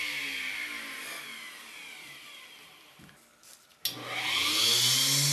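A 4-inch mini table saw's small motor and blade winding down, the whine falling in pitch and fading away. About three and a half seconds in it is switched on again and speeds up with a rising whine to a steady run.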